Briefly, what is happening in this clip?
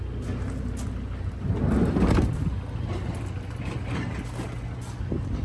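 Vehicle engine idling, a steady low hum.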